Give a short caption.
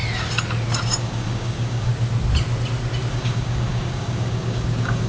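Light clicks and a few short squeaks from a small hand ratchet and driver bits working on a plastic outboard vapor separator tank, over a steady low hum.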